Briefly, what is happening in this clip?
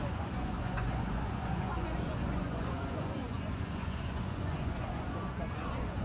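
Steady din of small ride-car engines running on the Autopia track, with crowd chatter mixed in.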